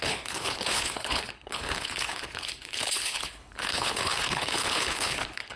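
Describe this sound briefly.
Plastic wrappers of a Chupa Chups Bubble Gum lollipop multipack crinkling as the bag is pulled open and the individually wrapped lollipops are handled, with a few brief pauses.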